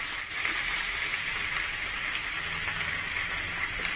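Chopped corn, capsicum and carrot sizzling steadily in hot oil in a frying pan as they sauté.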